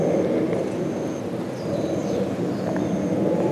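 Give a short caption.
Outdoor rural ambience: a steady low background noise.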